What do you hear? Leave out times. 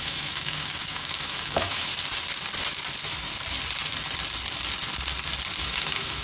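Sliced onions sizzling in hot oil in a frying pan, a steady hiss with small crackles.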